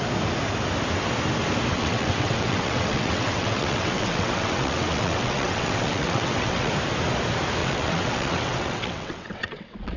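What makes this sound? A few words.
creek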